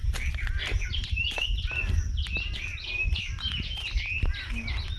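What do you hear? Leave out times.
Many small birds chirping and calling in quick, overlapping succession, with short rising and falling notes, over a steady low rumble.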